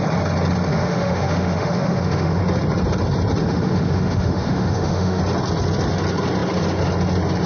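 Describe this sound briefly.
Kubota DC70 combine harvester's diesel engine running steadily under load as it cuts and threshes rice, with a steady low hum and mechanical clatter.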